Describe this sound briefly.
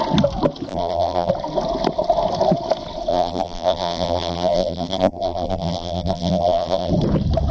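Water gurgling and sloshing right against the microphone, a loud, irregular churning.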